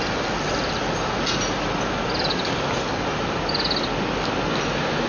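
Steady low outdoor rumble without any clear tone, with a few faint clicks and two short high chirps about two and three and a half seconds in.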